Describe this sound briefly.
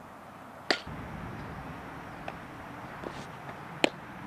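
Softball pitches smacking into a catcher's leather mitt.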